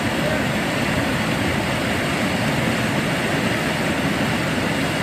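Floodwater rushing steadily over the edge of a submerged causeway, a constant dense noise that does not change.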